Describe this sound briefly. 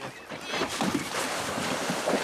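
Minke whale surfacing close beside a small boat.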